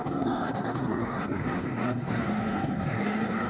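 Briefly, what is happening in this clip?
Car engine revving hard in a burnout, its pitch surging up and falling back over and over.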